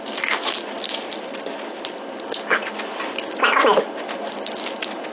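Mouth sounds from sucking and biting on an ice pole: scattered wet clicks and small crunches of ice, with a brief louder falling voiced sound from the mouth about three and a half seconds in.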